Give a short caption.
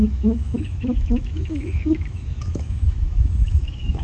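Hands setting a bird trap on dry ground.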